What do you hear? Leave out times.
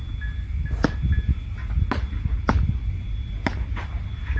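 Beach tennis rally.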